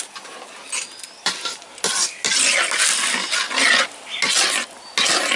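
Metal spoon scraping round an aluminium pan as it stirs thin wheat-flour halwa batter, in repeated strokes starting about one and a half seconds in. The batter is kept moving constantly so it does not stick to the bottom.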